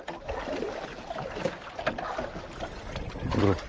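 Water sloshing and trickling around a small fishing boat, with scattered knocks, and one short louder pitched sound about three and a half seconds in.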